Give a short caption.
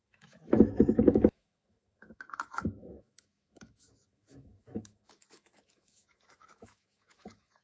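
A capped glass jar being handled on a wooden table.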